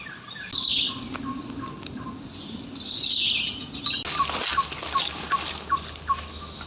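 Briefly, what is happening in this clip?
Tropical forest ambience: birds chirping and calling over a steady high-pitched insect drone.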